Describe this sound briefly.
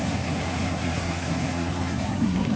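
Kubota U20 mini excavator's diesel engine running steadily while the boom and bucket are worked on the hydraulics.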